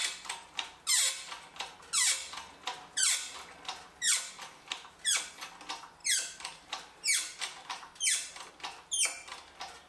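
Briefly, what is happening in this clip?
Hydraulic bottle-jack shop press being pumped by hand while it presses a wheel bearing out of an IRS rear knuckle, squeaking on each stroke.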